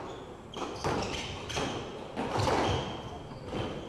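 Squash rally: a series of sharp knocks from the ball striking rackets and the court walls, irregularly spaced about every half second to a second and echoing in the court, mixed with short high squeaks of shoes on the wooden floor.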